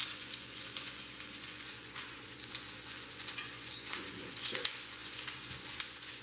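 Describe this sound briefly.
Halved onions searing face down in hot olive oil in a pan, sizzling steadily with frequent small pops and crackles as the cut faces char.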